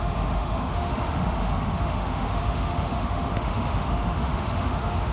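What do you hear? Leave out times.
Severe thunderstorm with microburst winds: heavy rain and strong wind buffeting the microphone in a loud, steady rush.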